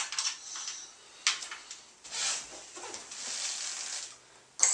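Scattered light clicks and scrapes of a hand tool working a bolt on a wooden crib leg, with a sharper click near the end.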